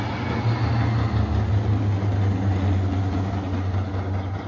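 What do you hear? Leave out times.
A coupled pair of low-floor trams passing close by.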